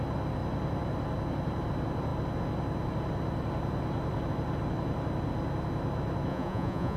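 Steady hum of a car idling at a standstill, heard inside the cabin, with a faint high-pitched whine over it.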